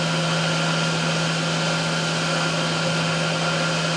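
Haas UMC 750 SS five-axis CNC mill cutting aluminum with a 3/8-inch end mill under flood coolant. A steady, unchanging hum with a constant whine on top of it, over an even hiss of coolant spray.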